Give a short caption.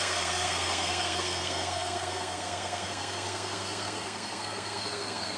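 Road traffic on a steep mountain hairpin: cars and trucks passing close and climbing, engines running and tyres on the wet road.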